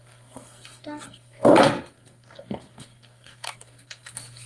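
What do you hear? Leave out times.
Paper and small objects being handled: scattered rustles and light knocks.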